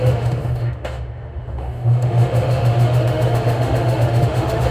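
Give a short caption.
Electric sewing machine stitching a seam through fabric: a few short runs with brief stops.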